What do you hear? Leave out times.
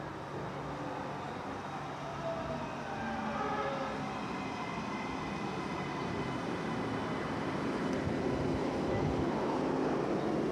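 Atlanta MARTA subway train pulling into an underground station platform, getting steadily louder as it comes in.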